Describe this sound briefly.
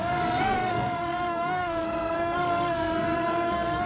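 Small multirotor drone's electric motors and propellers whining, heard from the onboard camera.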